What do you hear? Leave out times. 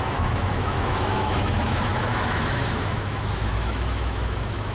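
Steady rain falling, with a low hum underneath.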